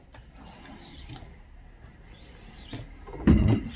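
Rubber squeegee pulled across a silk screen loaded with PVC ink: three faint scraping strokes, each rising and falling in pitch. A dull knock comes about three and a half seconds in.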